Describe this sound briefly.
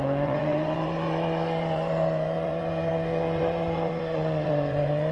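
Water-jet outboard motor of a small inflatable boat running steadily.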